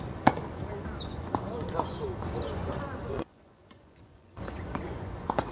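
Tennis ball struck by rackets and bouncing on a hard court in a doubles rally: one sharp hit about half a second in, the loudest sound, then a few lighter knocks. The sound drops away for about a second just past the middle.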